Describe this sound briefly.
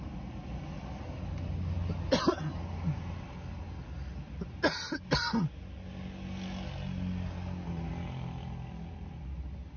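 Steady low hum inside a stationary car's cabin, broken by three short coughs.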